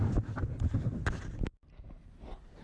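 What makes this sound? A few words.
wind noise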